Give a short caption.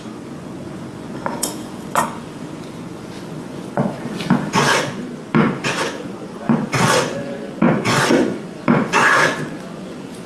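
A few sharp knocks and clicks.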